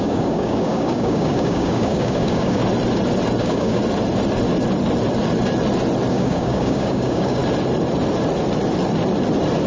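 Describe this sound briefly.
Suzuki 125cc two-stroke engine of a homemade rail cart running steadily under way, with its steel wheels rolling along the rails.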